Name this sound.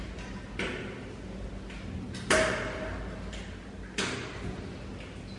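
crutches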